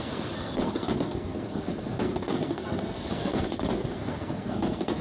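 Aerial fireworks display: shells bursting in a rapid, irregular string of bangs, several a second at times, over a continuous crackle from the glittering white bursts.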